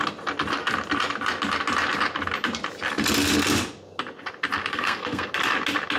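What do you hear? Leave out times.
Quick, irregular clicking and rattling of the tripod's bowl locking handle as it is turned and tightened up under the bowl adapter.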